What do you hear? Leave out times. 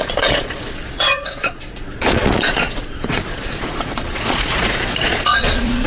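Hard objects clinking and knocking together as someone rummages through a dumpster's contents: a rapid, irregular series of clinks, some with a short ring.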